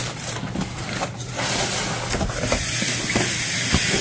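Cardboard box flaps being pulled open and hands rummaging inside the box: a steady rustle and scrape of cardboard with a few light knocks.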